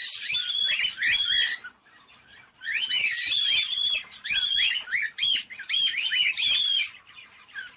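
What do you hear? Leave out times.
Cockatiel chattering and whistling: long runs of rapid, short chirps and squawks, broken by brief pauses.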